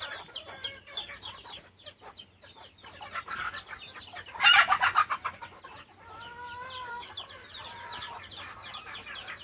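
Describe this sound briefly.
Gamefowl chickens clucking continuously, with drawn-out calls that sound like roosters crowing now and then.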